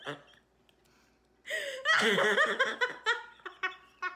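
Laughter: a laugh dies away, then after a brief quiet a loud burst of laughing starts about one and a half seconds in and breaks up into short chuckles.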